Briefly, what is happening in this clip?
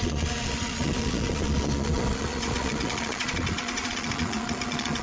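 Marina fuel pump motor humming steadily while a boat is being filled with gas, with an irregular low rumble underneath.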